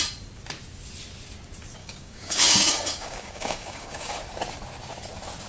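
Leather pouch and suede lacing cord being handled and turned over on a wooden table: soft rustling and rubbing, with a short brushing rustle about two and a half seconds in as the loudest.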